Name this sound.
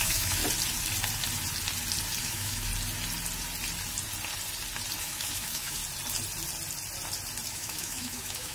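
frying onions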